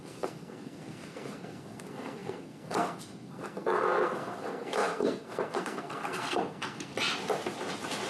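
Flat cardboard box being opened by hand: scattered scrapes, taps and rustles of the lid and flap, with a few sharper knocks partway through.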